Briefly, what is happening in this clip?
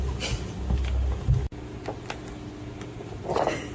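Cats playing with a plastic cat ball-track toy: scattered clicks and knocks of paws and the ball against the plastic track.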